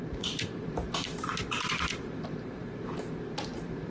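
Computer keyboard keys being pressed: a quick run of clicking keystrokes from about half a second to two seconds in, then a couple of lighter taps later.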